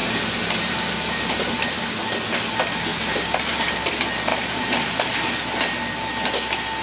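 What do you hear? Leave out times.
EMD G12 diesel locomotive's two-stroke EMD 567 V12 engine working hard as it pulls away.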